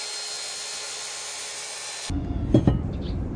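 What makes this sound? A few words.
miter saw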